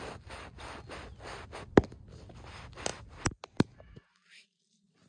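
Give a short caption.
Clear plastic drink cups handled and pressed down into garden soil over seedlings: rustling and scraping.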